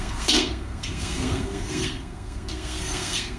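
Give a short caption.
A steady low rumble with a few sharp knocks over it.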